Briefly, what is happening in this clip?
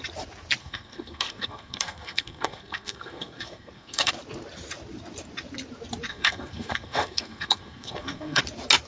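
Close-miked chewing and mouth sounds of eating puri with potato, pea and cauliflower curry.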